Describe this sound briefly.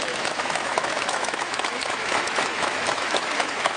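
A large audience making a 'rainstorm' with their hands: many people clapping and slapping at once in a dense, steady patter like heavy rain.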